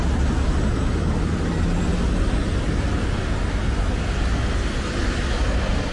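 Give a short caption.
Road traffic at a city intersection: a steady rumble of cars and buses passing.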